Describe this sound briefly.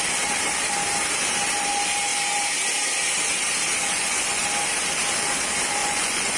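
Corded electric drill with a large core bit running steadily as it bores a hole through a wall: a loud, even grinding noise with a steady whine on top.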